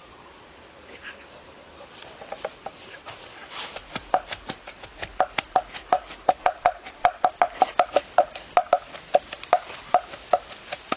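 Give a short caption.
Intestines popping and spitting in a hot wok over a wood fire.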